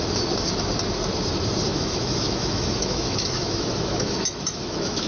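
Chicken karahi frying in oil over a gas burner, a steady noisy roar of flame and sizzling, with long iron utensils clinking and scraping against the aluminium pot as the chicken is stirred.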